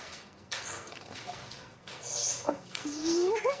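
A wire-mesh cage being handled, with a few light knocks and rattles, then a short rising whine-like vocal sound near the end.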